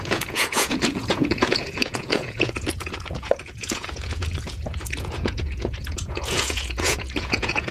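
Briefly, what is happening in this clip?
Close-miked eating sounds: crunchy, sticky sauce-coated fried chicken being bitten and chewed.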